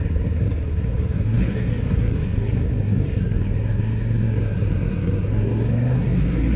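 Yamaha DragStar 400's V-twin engine running under way, its note climbing steadily over the second half as the bike accelerates.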